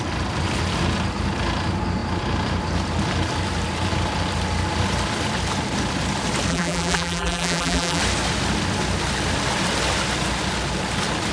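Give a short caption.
Boat engine in gear, getting under way, with a steady rush of water.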